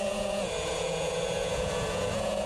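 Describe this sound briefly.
The 2650kV brushless motors and propellers of an FPV racing quadcopter whine, picked up by the onboard camera.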